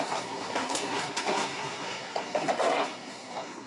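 Irregular light clicks and rustles of hands working in a plastic bowl, as bay leaves go into the meat seasoning and it is mixed. The sharpest knock comes a little past the middle.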